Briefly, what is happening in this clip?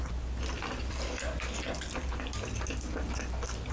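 Close-miked eating sounds: chewing a mouthful of saucy ramen and glass noodles, with many small wet mouth clicks and a few longer noisy slurps.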